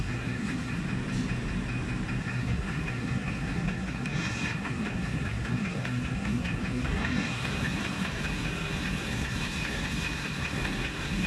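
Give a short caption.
Water-bottle line machinery running: bottle conveyor and rotary labeling machine, with a fast, even clatter over a steady hiss, a high whine and a low hum.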